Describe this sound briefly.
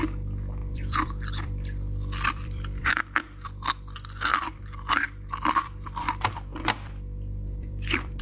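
Freezer frost being bitten and chewed close to the microphone.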